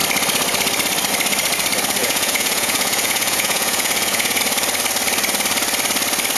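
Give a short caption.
Clear-acrylic single-cylinder compressed-air engine running steadily on shop air: a rapid, even chatter of exhaust puffs over a continuous hiss of escaping air.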